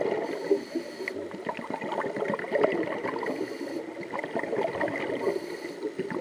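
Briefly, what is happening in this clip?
Scuba regulator exhaust bubbles gurgling and crackling, heard underwater.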